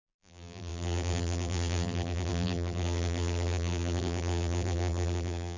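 An engine running steadily, fading in over the first second and fading out near the end.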